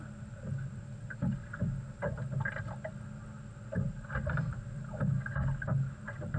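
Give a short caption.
Small outboard motorboat on the water.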